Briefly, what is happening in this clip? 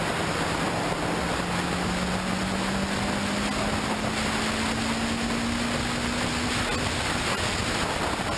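Morgan 4/4 race car's four-cylinder engine at racing speed, heard from the open cockpit. Its note climbs steadily and drops back sharply several times, under heavy wind rush on the microphone.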